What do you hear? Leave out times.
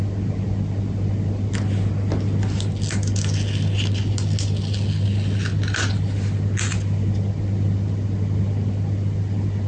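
Paper and card being handled and pressed down by fingers.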